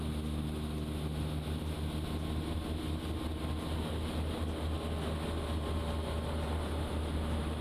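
Motorboat engine running steadily while the boat is under way, a constant low drone with a broad rushing noise over it.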